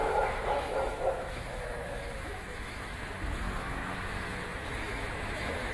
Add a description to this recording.
Night walk in the streets of the town, Traffic Sound, Dogs barking, Binaural recordings, Zoom H6+ Soundman OKM II